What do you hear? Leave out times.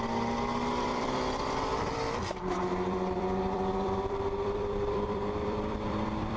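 Tuned Mitsubishi Lancer Evolution X's turbocharged four-cylinder at full throttle, heard from inside the cabin on a freeway pull. It climbs steadily in pitch through the gears, and the pitch drops and rises again at several gear changes, with tyre and wind noise underneath.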